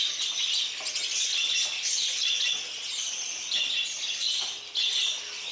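A flock of budgerigars chattering, many birds at once, a continuous stream of high chirps and warbles.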